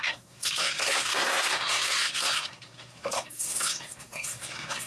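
Sheets of paper rustling and crinkling as they are handled and smoothed out, in a few bursts of a second or two, with a sharp crackle a little past the middle.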